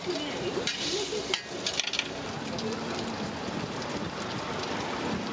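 Sliced mushrooms sizzling in oil on a flat-top griddle, a steady crackling hiss, with a few sharp clicks and scrapes in the first two seconds from a metal spatula.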